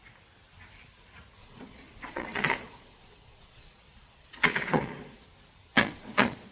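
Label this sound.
door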